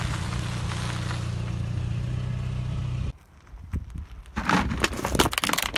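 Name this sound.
car tyre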